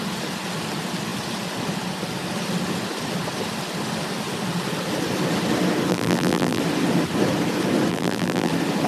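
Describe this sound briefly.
Heavy rain on a car driving on a wet highway, heard from inside the cabin.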